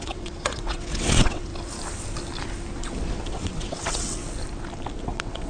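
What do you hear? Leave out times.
A person chewing a forkful of pasta and pepper steak.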